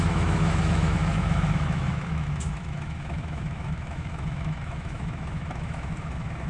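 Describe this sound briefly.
Tipper truck's diesel engine running at raised speed with its bed tipped up to dump soil.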